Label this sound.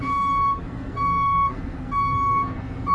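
tow truck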